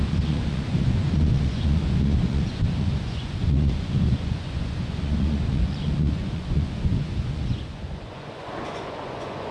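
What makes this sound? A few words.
wind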